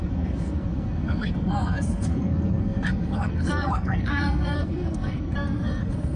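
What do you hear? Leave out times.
Steady low rumble of road and engine noise inside a moving car's cabin, with women laughing and making scattered voice sounds over it.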